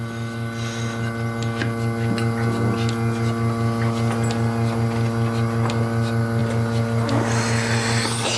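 Surge bucket milker running with a steady machine hum, as its teat cups are put on a Jersey cow. Air hisses loudly into the open teat cups briefly at the start and again for about two seconds near the end. Each hiss cuts off suddenly as a cup is slipped onto a teat and seals.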